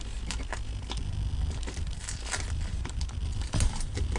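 Black tape being pulled off its roll and wrapped around a small 18650 battery pack: irregular crackles and sharp clicks of the tape, the loudest about four seconds in, over a steady low hum.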